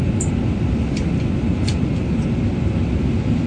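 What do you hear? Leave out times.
Steady cabin noise of an Airbus A380 in flight, heard from inside at a window seat: a low, even rush of engine and airflow, with a few faint clicks.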